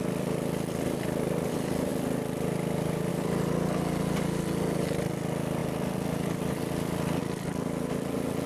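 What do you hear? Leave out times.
1969 Chevy Malibu engine running.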